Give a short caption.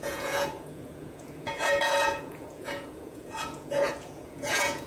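A spatula scraping and knocking against a frying pan and a glass baking dish as sauce-coated chicken pieces are spooned across.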